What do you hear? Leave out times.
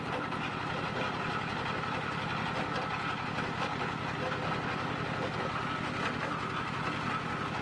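Diesel engine running steadily, belt-driving a mustard oil expeller press as mustard seed is fed in: a constant, even machinery din.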